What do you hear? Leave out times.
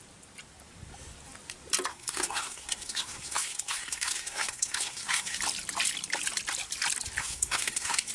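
Shallow muddy water being splashed and sloshed, with trickles and drips.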